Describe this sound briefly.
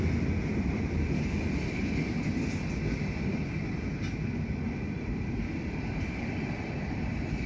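Heavy freight train's cars passing at close range: a steady low rumble of steel wheels on rail, with a continuous high squeal over it.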